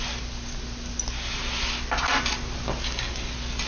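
Copper ball chain and metal pendant jingling and clicking lightly as the pendant is strung onto the chain: a few short metallic clicks, the sharpest about two seconds in and another at the very end.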